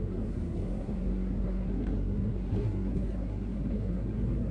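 Rear-mounted Scania OC09 engine of a Scania K250UB city bus running, heard from inside the passenger cabin as a steady low drone.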